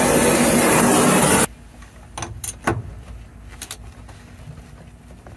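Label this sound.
cutting torch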